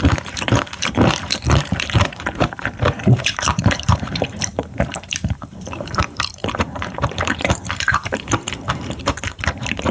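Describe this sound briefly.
Close-miked chewing and biting of raw seafood, the horn conch, sea squirt and scallop sashimi of an ASMR eating show.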